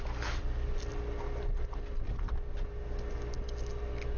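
A few faint small clicks and rattles of lead shot pellets and a plastic shotshell being handled while the shell is filled by hand, over a steady low hum.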